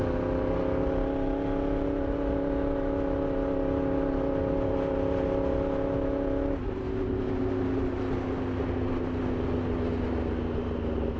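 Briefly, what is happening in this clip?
Motorcycle engine running under way at a steady pitch, with a low rushing noise underneath.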